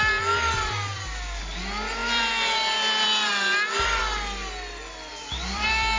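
Electric hand planer with a carbide-tipped (TCT) blade planing a hard ulin ironwood board in repeated passes. The motor's whine drops in pitch as each pass bites into the wood and rises again between passes. The cut pulls light on the machine.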